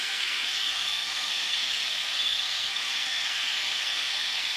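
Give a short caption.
Steady in-cockpit noise of a Blue Angels F/A-18 jet landing and rolling out on the runway: a continuous hiss with a high steady whine.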